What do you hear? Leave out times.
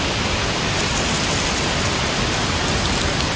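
Steady rain falling on wet fallen leaves.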